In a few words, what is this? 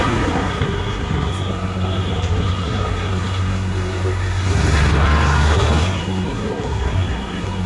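car horn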